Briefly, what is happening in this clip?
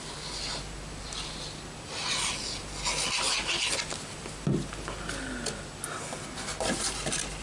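Card and paper being handled and rubbed: short bouts of rustling and sliding.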